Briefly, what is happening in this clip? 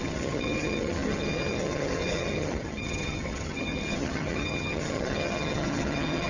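Forklift engine running.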